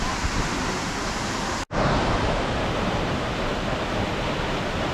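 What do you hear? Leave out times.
Steady rushing roar of a tall waterfall and its rocky river.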